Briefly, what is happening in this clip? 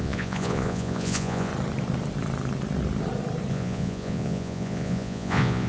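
Persian cat purring steadily and faintly.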